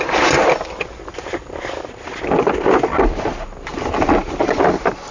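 Plastic socket-set case being handled and opened, with sockets clicking and rattling as one is picked out: a string of irregular clicks and knocks.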